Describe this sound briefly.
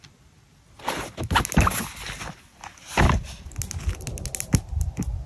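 Campfire of dry sticks and branches crackling and popping.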